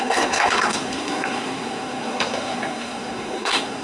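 Small objects being handled at a bathroom sink: a quick run of sharp clicks and taps in the first second, a few faint ticks after, and one louder click near the end, over a faint steady hum.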